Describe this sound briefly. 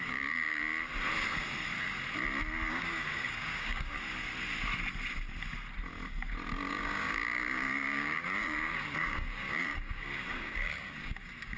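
A 250-class motocross bike's engine revving hard under race riding, its pitch climbing and dropping again and again through shifts and corners, with wind rushing over the helmet-mounted camera.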